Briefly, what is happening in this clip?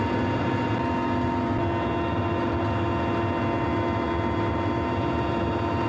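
Helicopter heard from inside the cabin.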